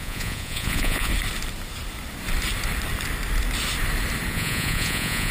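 A snowboard sliding and carving through snow, a steady hiss with a low rumble and a few brief scrapes of the board's edge.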